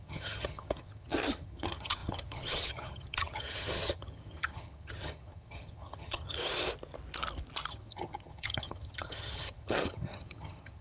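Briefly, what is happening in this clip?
Close-miked mouth sounds of eating chicken curry and rice by hand: wet chewing and lip smacking in short irregular bursts.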